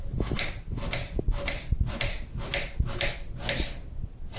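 Kitchen knife slicing a peeled eggplant on a wooden cutting board: a steady run of short cuts, two or three a second, the blade knocking on the board at the end of each stroke.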